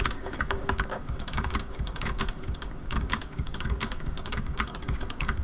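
Computer keyboard keys clicking in quick, irregular succession as shortcuts are typed.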